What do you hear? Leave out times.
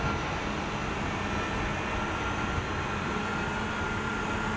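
Twin-engine Caterpillar 637K wheel tractor-scrapers working, their diesel engines running steadily with a high whine that drifts a little in pitch.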